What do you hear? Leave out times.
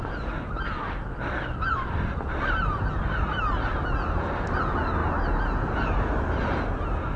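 Gulls calling over and over, a steady run of short, falling squawks, with wind rumbling on the microphone.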